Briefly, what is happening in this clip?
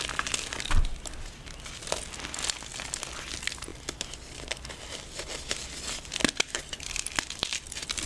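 Blocks of gym chalk crunching and crumbling as bare hands squeeze and crush them in a bowl of loose chalk powder. The crackle is continuous.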